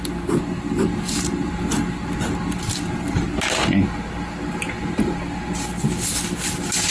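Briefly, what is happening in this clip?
Pen drawing quick strokes on paper: a scattering of short scratches.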